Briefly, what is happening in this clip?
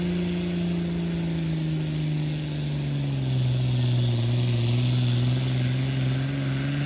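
Ford TW-10 pulling tractor's diesel engine running flat out under load as it drags the weight sled.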